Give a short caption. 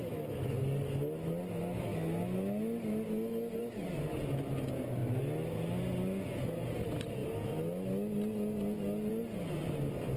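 Polaris 500 Indy Trail Touring snowmobile's two-stroke engine being ridden hard, its pitch rising and falling again and again with the throttle.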